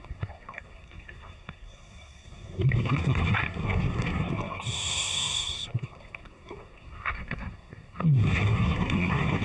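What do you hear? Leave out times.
A scuba diver breathing through a regulator underwater.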